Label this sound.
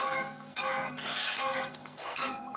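hammer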